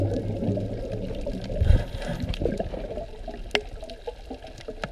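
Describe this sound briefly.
Muffled underwater water noise through a GoPro housing.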